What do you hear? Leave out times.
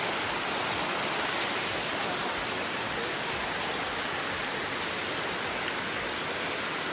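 Waterfall: a steady rush of water pouring over a rocky cascade.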